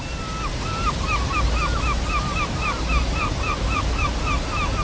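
Surf-like wash of noise with a bird calling over it: two longer notes, then a quick run of short repeated notes, about three a second.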